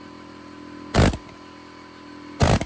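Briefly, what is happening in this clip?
Pneumatic air hammer with a punch bit, driving out a rubber differential mount.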